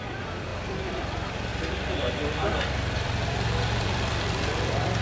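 Police motorcycle engine running at low speed as it rides past, a steady low hum that grows a little louder as it comes close, with passers-by talking.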